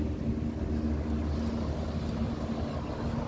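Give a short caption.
Ocean surf breaking and washing up the beach, mixed with wind buffeting the microphone.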